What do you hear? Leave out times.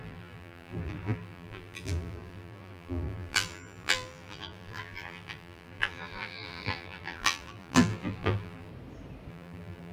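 Sharp metallic clicks and clinks of a socket wrench and extension working in the engine's spark plug wells as the new spark plugs are tightened.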